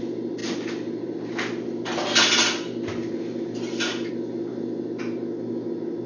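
Kitchen dishes and utensils clattering: a few separate clinks and knocks, with a louder rattling cluster a little over two seconds in, over a steady low hum.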